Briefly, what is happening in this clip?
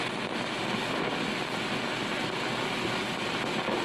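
Crackling hiss of a worn old film soundtrack.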